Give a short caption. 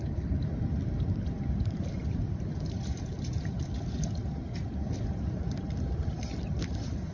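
Light splashing and sloshing of shallow floodwater as feet and gloved hands move through it along a curb, over a steady low rumble.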